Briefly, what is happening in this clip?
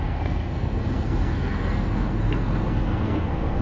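A heavy engine running steadily, a constant low hum under a wash of general city noise.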